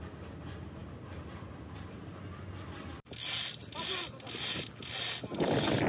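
A steady low hum, then, after a sudden break about three seconds in, loud harsh rasping strokes repeating about twice a second, as from a hand tool working on metal.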